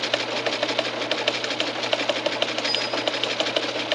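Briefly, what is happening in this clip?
A small machine clattering steadily, with a rapid, even rhythm of mechanical clicks.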